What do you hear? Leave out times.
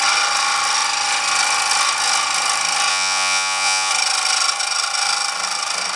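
A wood lathe spins a pen blank while a skew chisel shaves it: a steady hissing, rasping cut over the lathe's running hum.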